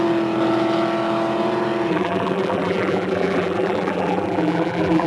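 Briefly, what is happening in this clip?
Racing boats' engines running at full throttle: a loud, steady drone with one strong note.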